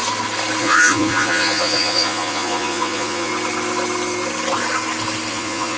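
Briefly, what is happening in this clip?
Drill press running steadily with a 7/32-inch bit, boring pilot holes into the wooden heel of a guitar neck down to a set depth stop.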